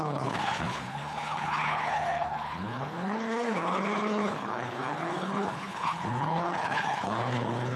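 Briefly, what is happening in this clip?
Toyota Celica GT-4 ST165 Group A rally car's turbocharged four-cylinder engine revving hard and dropping off again and again as it accelerates, shifts and lifts through tight corners, with tyres squealing at times.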